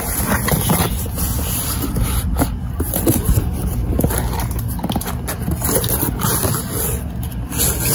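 Cardboard shipping box handled and opened by hand: irregular scraping and rustling of cardboard and clear tape, with a few sharper clicks and crinkles about two and a half seconds in.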